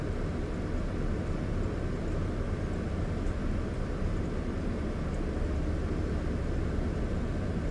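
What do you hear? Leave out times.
Scania K230IB coach's Scania DC9 230 hp diesel engine running steadily, a low, even drone.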